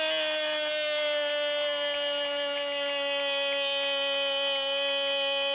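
A radio football commentator's long goal cry, one 'gol' held as a single loud, unbroken note that slowly sinks a little in pitch, calling a goal just scored.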